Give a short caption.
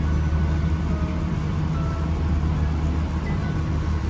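Steady low rumble of a diesel commuter train running along the line, heard from inside the carriage.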